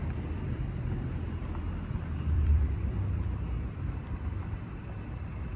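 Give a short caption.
Street traffic.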